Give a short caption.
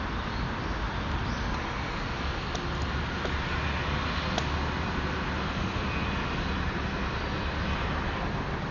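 Steady low outdoor rumble and hiss.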